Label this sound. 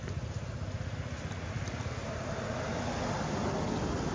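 vehicle engine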